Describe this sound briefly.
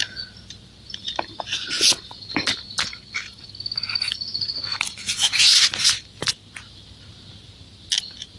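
Handling noise from a hand-held phone camera being moved: scattered sharp clicks and two longer rustles over a faint, steady high hiss.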